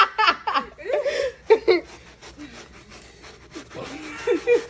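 A stiff hand brush scrubbing carpet pile in rapid back-and-forth strokes, about six a second, with laughter at the start and again near the end.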